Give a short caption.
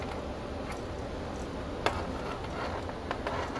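A handful of short, light clicks, typical of a cat's claws tapping on a hardwood floor as she walks and noses about, over a steady background hiss.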